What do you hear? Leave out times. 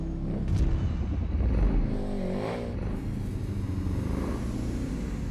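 KTM 1290 Super Duke R Evo's V-twin engine revving hard and falling back as the bike drifts with its rear tyre spinning in loose sand and sawdust.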